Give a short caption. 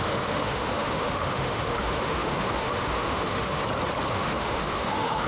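Steady rush of a shallow creek and small waterfall running over rocks.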